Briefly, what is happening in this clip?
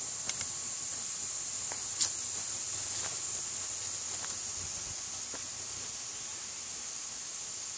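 Steady high-pitched insect chorus, swelling and easing slowly, with a few faint clicks.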